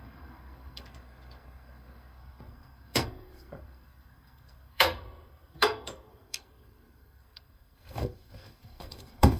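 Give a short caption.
Metal hand tools clinking and knocking against the yard tractor's steel steering linkage while bolts are worked loose. The strikes come one at a time at irregular moments.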